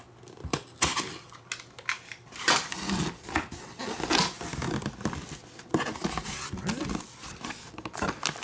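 Pillow packaging being opened by hand: irregular crinkling, rustling and tearing with small knocks from handling the box, starting about half a second in.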